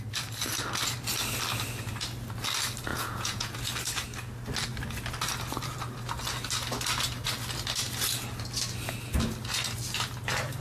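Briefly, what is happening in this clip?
Irregular plastic clicking and clacking from hand-worked Iron Man and Hulk battle-toy figures on their controller bases as they are made to fight, over a low steady hum.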